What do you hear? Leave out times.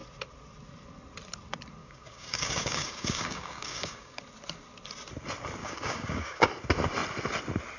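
Snow crunching in irregular small steps and clicks.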